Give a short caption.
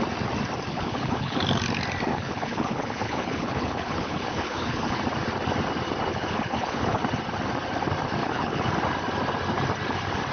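Motorcycle running at road speed, its engine note under a steady rush of wind and road noise, with surrounding traffic.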